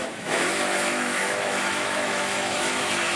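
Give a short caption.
Mud truck's engine revving hard at high rpm as the truck plows through a mud pit with its tires spinning and throwing mud.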